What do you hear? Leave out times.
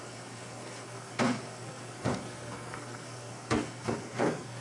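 A series of sharp knocks and clicks at uneven intervals, about a dozen.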